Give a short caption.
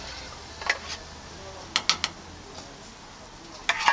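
Shrimp sizzling in butter on a hot flat-top griddle, a steady hiss. Several sharp clacks cut through it.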